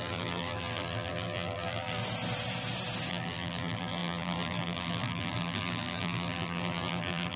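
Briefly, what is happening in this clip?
RoGator 1286C self-propelled fertilizer applicator with an air-flow boom driving past while spreading urea.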